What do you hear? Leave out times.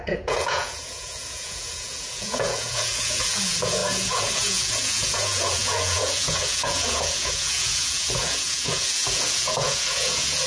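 Butter melting and sizzling in a hot nonstick frying pan, stirred with a slotted spatula that scrapes and taps against the pan over and over.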